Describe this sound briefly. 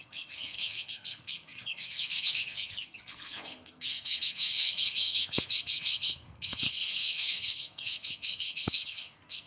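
A flock of baya weavers chattering.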